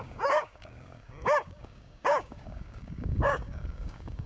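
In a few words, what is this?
dog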